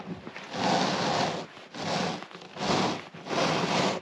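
Footsteps crunching in packed snow: four slow, even steps, each a long crunch.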